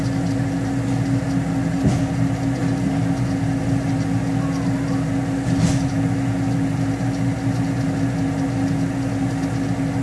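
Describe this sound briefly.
A steady mechanical hum at an even level, holding a constant low tone.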